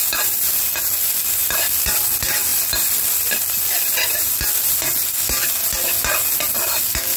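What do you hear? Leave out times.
Shredded meat frying and sizzling in a metal pan while a spatula stirs and scrapes it, with a steady hiss full of small clicks and scrapes.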